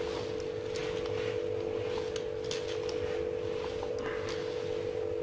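A steady, constant hum with faint scattered scrapes and a small click near the end.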